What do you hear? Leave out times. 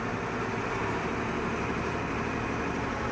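Volvo BM 861 articulated dump truck's diesel engine running steadily.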